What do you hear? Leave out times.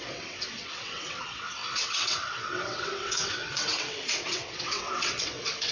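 Irregular sharp clicks and taps of fish being cut on a boti, a floor-mounted cutting blade, with the pieces handled against metal bowls.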